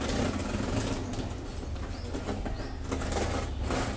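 Cardboard shipping box and its paper packing rustling and crackling as it is pulled open by hand, irregular and in short bursts, over a low steady rumble.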